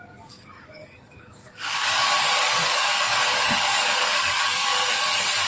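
A loud, steady hiss like rushing air starts suddenly about one and a half seconds in, runs for about five seconds and cuts off abruptly.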